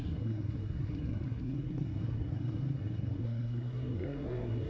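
Motorcycle engine running at low speed, heard from the rider's own bike as it rolls through a narrow street: a steady, loud low hum. A short high tone sounds briefly about a quarter of half a second in.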